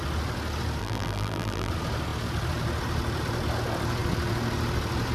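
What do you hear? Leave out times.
The Mahindra three-cylinder engine of a self-drive lift mixer machine runs steadily under way on the road, with road and wind noise.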